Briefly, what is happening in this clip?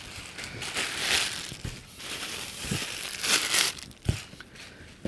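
Plastic bubble-wrap packing crinkling and rustling in swells as it is pulled out of a cardboard box, with a few dull knocks.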